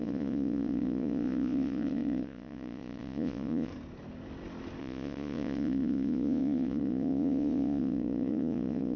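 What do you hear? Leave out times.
Dirt bike engine under way on a rough trail, revving up and easing off with the throttle, briefly backing off several times, with the bike rattling over the ground.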